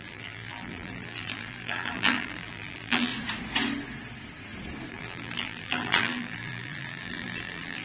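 Frameless folding glass door panels being slid and folded by hand, with several sharp clicks and knocks from the panels and their hardware over a steady hiss.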